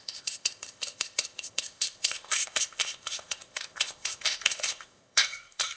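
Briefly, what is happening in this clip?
Eggs beaten with a fork in a bowl.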